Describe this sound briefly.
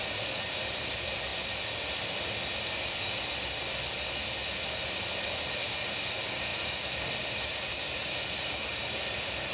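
Burners of a glassblower's reheating furnace (glory hole) running with a steady rushing hiss.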